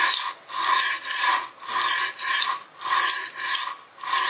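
Stainless-steel kitchen knife stroked back and forth on a coarse aluminium-oxide sharpening stone: a steady rhythm of gritty scraping strokes, about one a second. The heel half of the edge is being ground to raise a burr.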